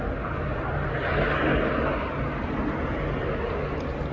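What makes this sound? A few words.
traffic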